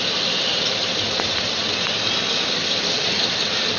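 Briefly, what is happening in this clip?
Steady background noise with a hiss, and a couple of faint ticks.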